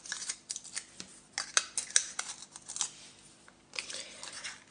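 Paper and cardstock crinkling with small clicks and ticks as foam adhesive pads are peeled from their sheet and pressed onto the back of a die-cut paper flower. The sounds are short and irregular, with a brief lull a little before the end.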